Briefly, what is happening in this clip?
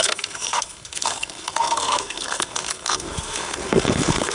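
A small plastic action-camera case being screwed onto the threaded platform of a RAM handlebar camera mount: a run of small clicks and rattles from turning and handling it.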